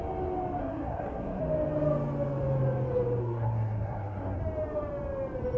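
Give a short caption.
Tokyu 9000 series train's early Hitachi GTO-VVVF inverter and traction motors whining in several tones that slide steadily down in pitch as the train slows under braking, over the rumble of the running gear.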